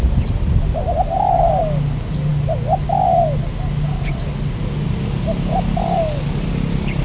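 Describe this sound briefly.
Doves cooing, most likely spotted doves.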